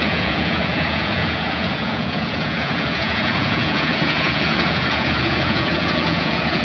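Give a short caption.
Tracked paddy combine harvester running steadily while harvesting rice, its engine and machinery a constant drone.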